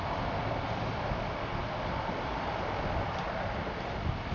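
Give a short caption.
Wind blowing across the microphone, a steady low rush.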